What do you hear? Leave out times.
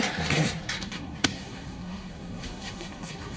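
Steel frame members and bolts of a chalk machine being handled during assembly.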